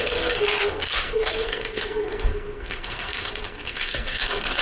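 Trading-card pack wrapper crinkling and rustling in uneven spurts as a pack is opened and the cards inside are handled.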